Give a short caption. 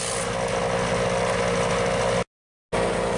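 A farm trash (chaff) cutter running with a steady mechanical hum and whirr.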